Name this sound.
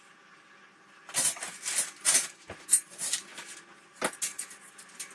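metal shelving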